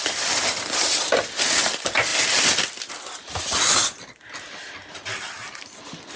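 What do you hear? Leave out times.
Tissue paper and a clear plastic sleeve rustling and crinkling as hands unwrap a package, with small clicks and crackles.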